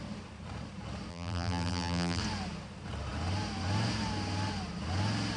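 1984 Mercury Marquis engine idling, then revved several times about a second in and after, the pitch rising and falling with each blip of the throttle. The revs keep it from flooding and stalling at idle, which the owner puts down to a carburetor badly in need of a rebuild.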